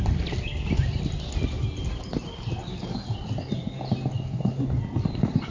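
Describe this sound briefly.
Hoofbeats of a horse cantering on a sand arena: irregular, fairly soft thuds.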